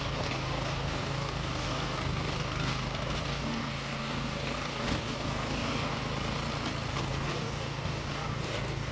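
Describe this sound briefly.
Troy-Bilt Storm 2410 two-stage snowblower's single-cylinder PowerMore engine running steadily under load as it cuts and throws snow.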